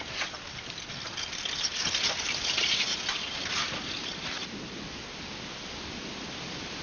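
Rain falling: a steady hiss with scattered sharp cracks and drops, heaviest a couple of seconds in.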